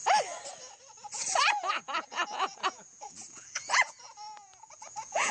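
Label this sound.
child laughter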